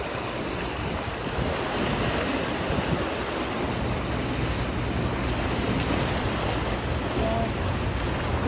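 Steady rushing noise of fast-moving, swirling harbour water, with a low rumble that grows from about halfway through.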